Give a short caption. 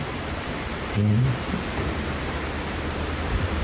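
Heavy typhoon rain falling, a steady hiss.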